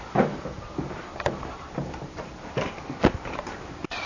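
A few short knocks and clicks of handling noise in a small room, about four spread over the few seconds.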